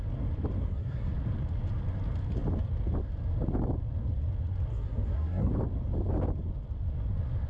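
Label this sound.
wind noise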